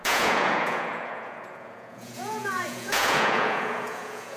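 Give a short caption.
Semi-automatic pistol shots at an indoor range, about twenty at an uneven pace, sometimes two or three in quick succession, each one loud and sharp with a long ringing echo off the concrete walls.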